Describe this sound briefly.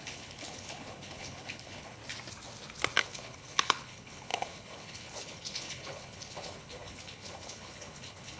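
Taiwanese dog eating scattered food off a concrete floor: irregular small clicks and taps of mouthing and licking.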